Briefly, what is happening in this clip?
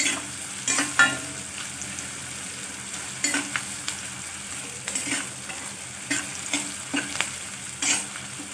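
Chopped onions sizzling in hot oil in a stainless steel kadhai, with a spatula scraping against the pan in irregular strokes as they are stirred. The onions are being sautéed until soft.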